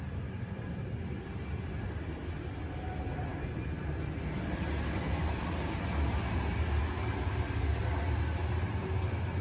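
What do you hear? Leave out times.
PKP Intercity express train running at speed.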